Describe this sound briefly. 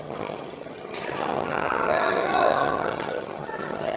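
Shouting voices echoing in a large sports hall during a boxing bout, with a few sharp smacks from the action in the ring.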